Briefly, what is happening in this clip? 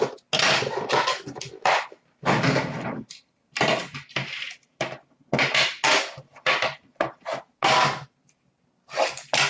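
Hands opening a metal hockey card tin and handling the foil card packs and cards inside: irregular clicks, knocks and crinkling rustles, with short silent gaps between them.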